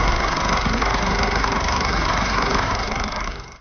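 A steady, machine-like buzzing drone that fades in, holds evenly, and fades out just before the end.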